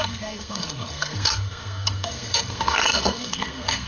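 Metal parts clinking and scraping as a spring is twisted into a Puch Maxi moped's front fork tube. There are a few sharp clicks, the loudest about three seconds in.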